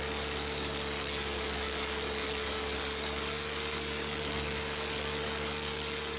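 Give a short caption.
Electric motors and propellers of a small RC aircraft heard through its onboard camera's microphone: a loud, steady whine that drifts slightly in pitch, over a constant rushing noise.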